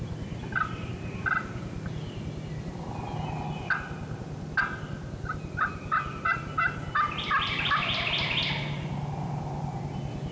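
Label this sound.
wild turkey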